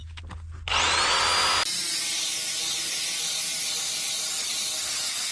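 An electric power tool spins up with a rising whine about half a second in, then cuts steadily into an aerated concrete (Ytong) block, going through it easily.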